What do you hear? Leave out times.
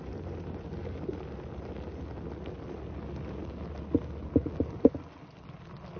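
Pot of snails steaming over boiling water, a steady bubbling hiss with a low hum beneath.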